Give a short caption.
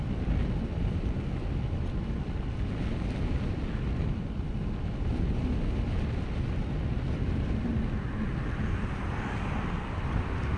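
Steady low wind noise on the microphone of a bicycle-mounted Manta MM355 action camera while riding, with car traffic swelling past on the road alongside.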